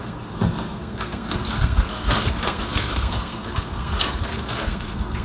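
Breaded chicken tenders frying in hot oil in a pan, the oil sizzling with dense crackling that grows stronger about a second in, and a few dull knocks around one and a half seconds in.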